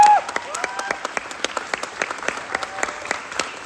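A small audience clapping, the separate claps clearly heard, with a voice holding a long high cheer in the first half-second and a couple of shorter whoops after it.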